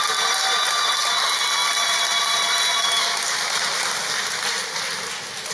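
Audience applauding, the clapping dying away toward the end.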